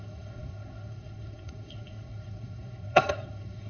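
Canned tomato soup trickling and dripping from the tin into a metal pot of broth, over a low steady hum. A single sharp knock about three seconds in.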